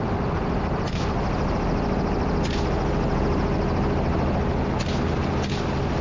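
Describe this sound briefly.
Steady helicopter noise with a low droning hum, heard from on board.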